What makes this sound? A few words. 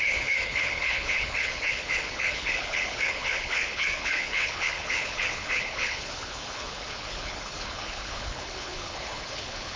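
water bird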